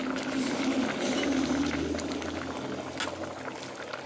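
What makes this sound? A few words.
boiling liquid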